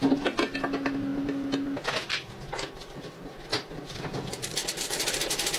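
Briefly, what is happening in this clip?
Scattered clicks, light metallic knocks and rattles of hand work on a mini dirt bike: a roller drive chain being handled and a bolt being turned with a wrench.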